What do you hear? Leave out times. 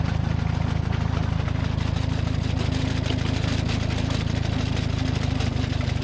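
Minneapolis Moline tractor engine running steadily at low revs as it drives its sickle bar mower into the pasture grass.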